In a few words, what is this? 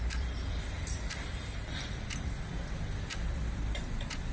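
clock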